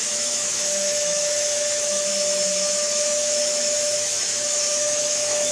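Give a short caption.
Canister vacuum cleaner running steadily, its motor holding one unchanging whine over a hiss of rushing air, as the hose nozzle is worked over a rug.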